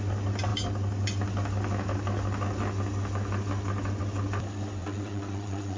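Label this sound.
meat grinder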